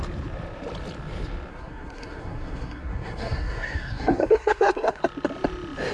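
Wind and small waves against a fishing boat's hull, with a faint steady hum. About three and a half seconds in comes a quick run of short, sharp knocks and clatter.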